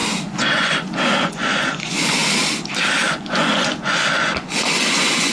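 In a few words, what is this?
fish head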